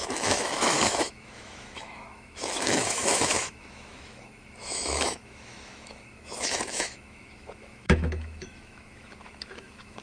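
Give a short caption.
Loud close-up slurping of seafood kalguksu noodles and broth from a bowl: four slurps, the first two the longest.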